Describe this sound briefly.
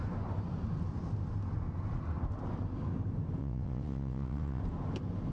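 Road and engine noise heard inside the cabin of a moving Mercedes-Benz car: a steady low rumble.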